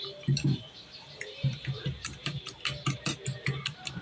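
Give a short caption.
Wire whisk beating eggs in a small ceramic bowl.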